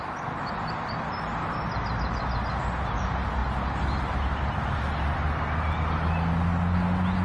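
Small birds chirping in short twittering calls over a steady outdoor hiss. From about five seconds in, a low engine hum, such as a passing motor vehicle's, grows louder toward the end.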